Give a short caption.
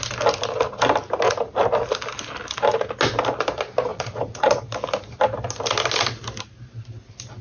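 Clear plastic blister tray of a Nendoroid figure crinkling and clicking as small parts are pried out of it and handled, in several bursts with short pauses between them.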